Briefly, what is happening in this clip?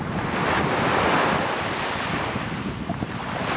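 Small waves breaking and washing up a pebble beach at the shoreline.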